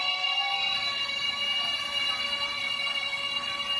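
Live rock band's amplified electric guitars holding a long, ringing chord through the PA, several steady notes sustained without a break.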